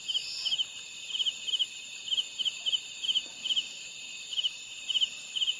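Crickets chirping at night in short three-pulse chirps, two or three a second, over a steady high insect drone.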